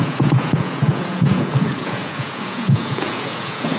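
A handheld microphone being handled: irregular dull low thumps, several close together in the first second, then two more spaced out, over faint room hiss.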